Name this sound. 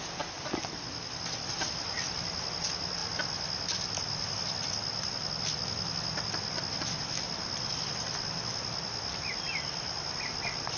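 chicken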